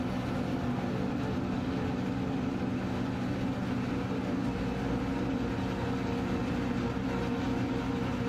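New Holland FR 650 self-propelled forage harvesters chopping maize, their engines and cutterheads running at work in a steady, heavy drone, with a tractor running alongside.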